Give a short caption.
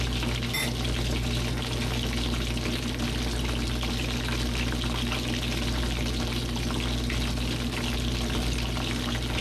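Chicken leg quarters frying in hot oil in a pan at medium heat: a steady sizzle.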